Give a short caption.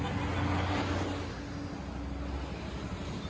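Steady roadside traffic: motorcycles and cars passing with engines running.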